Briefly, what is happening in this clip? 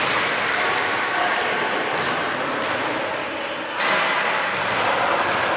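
Echoing din of a handball practice in a sports hall: handballs thudding on the court and players moving and calling, with a few sharper knocks standing out.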